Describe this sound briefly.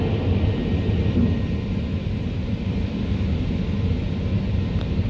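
Drive-through car wash machinery heard from inside the car: the big rotating cloth brushes and their drive run with a steady low rumble over the roof.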